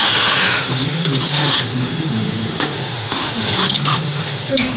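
A metal spoon stirring beef mince in a metal pot, scraping and knocking against the side a few times, over the sizzle of the nearly dry keema frying.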